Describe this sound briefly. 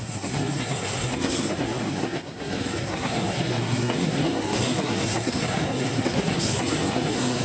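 Diesel locomotive passing close with its engine running loudly.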